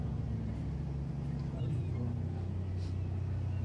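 A steady low mechanical drone, like an engine or motor running, that shifts to a slightly different pitch about two seconds in.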